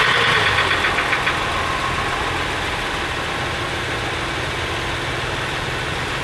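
2005 Toyota Sienna's 3.3-litre V6 idling just after a start, louder at first and settling to a steady, even idle about one and a half seconds in. The engine is being run briefly after an oil change to circulate the fresh oil and fill the new filter.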